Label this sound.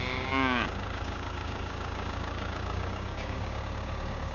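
cow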